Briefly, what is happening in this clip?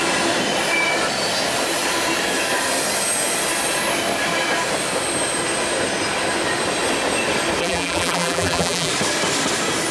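Freight train cars rolling past: a steady rumble of steel wheels on rail, with faint high-pitched wheel squeals coming and going.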